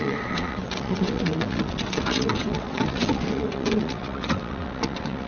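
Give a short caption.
Shami pigeons cooing.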